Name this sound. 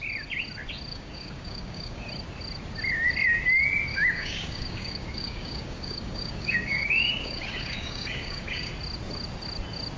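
cricket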